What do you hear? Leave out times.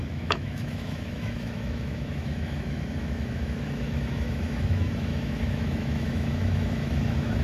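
Steady low mechanical rumble, engine-like, with a few sharp knocks on a cutting board.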